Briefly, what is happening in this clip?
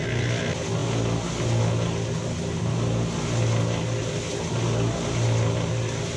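Portable cement mixer running, its drum turning with concrete tumbling inside.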